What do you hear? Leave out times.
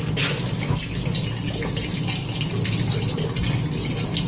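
Water running steadily, as from an open tap, in a continuous splashing stream.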